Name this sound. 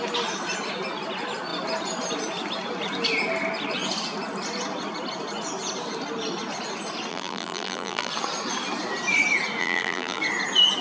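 birds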